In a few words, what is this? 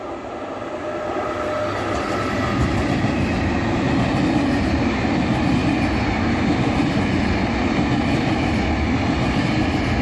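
freight train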